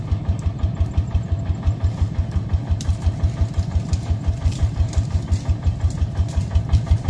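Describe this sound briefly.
Single-cylinder diesel engine of a công nông farm vehicle running with an even, rapid beat.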